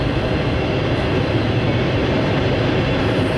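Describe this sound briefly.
Union Pacific double-stack intermodal container train passing, its well cars' wheels running on the rails in a steady, loud noise.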